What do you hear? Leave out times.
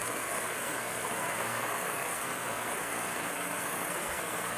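Handheld fireworks burning, a steady spraying hiss that holds at an even level throughout.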